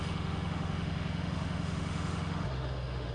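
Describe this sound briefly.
Heavy diesel engine of an Iskander-M missile launcher truck running at a steady pitch.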